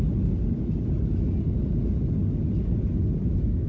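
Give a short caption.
Steady low rumble of a jet airliner heard from inside the passenger cabin as it rolls along the runway for takeoff.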